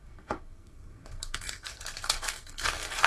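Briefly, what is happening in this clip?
Foil wrapper of a Fleer Showcase hockey card pack being torn open and crinkled by hand.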